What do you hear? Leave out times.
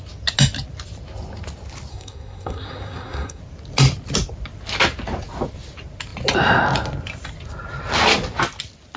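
Circlip pliers working a large circlip into the steel hub carrier of a Lotus Elan Chapman strut: scattered light metallic clicks and scrapes.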